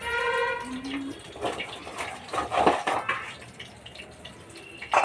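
Paneer pieces sizzling as they fry in oil in an iron kadai, with a metal ladle knocking and scraping against the pan. The clatter is loudest about three seconds in, and there is one sharp knock near the end.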